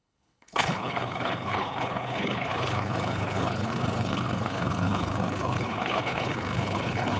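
Sage Kitchen Wizz Pro food processor's motor starts suddenly about half a second in and runs steadily, its variable slicing disc cutting a courgette into 0.5 mm slices.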